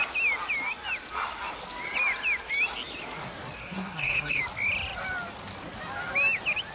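Crickets chirping in a steady, evenly spaced pulse, with birds calling in short swooping chirps now and then.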